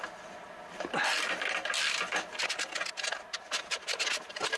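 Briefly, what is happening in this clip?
Socket ratchet working the rusted nuts on a turbocharger's exhaust outlet flange: short bursts of ratchet clicking and metal scraping.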